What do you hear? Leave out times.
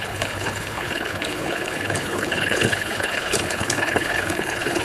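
HO scale model train running on its track: a faint, steady small electric motor whine with light, irregular clicking from the wheels on the rails.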